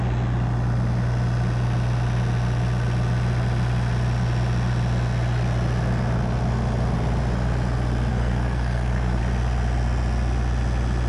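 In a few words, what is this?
diesel generator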